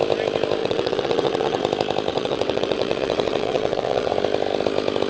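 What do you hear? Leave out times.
Gas chainsaw revving up and cutting through a walnut trunk at full throttle.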